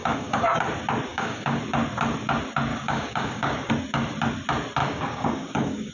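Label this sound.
hammer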